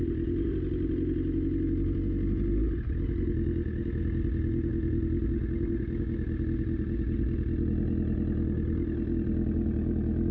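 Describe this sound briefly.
2008 Yamaha R6 inline-four engine through an Akrapovic megaphone exhaust, running steadily at a low cruise with slight rises and falls in pitch.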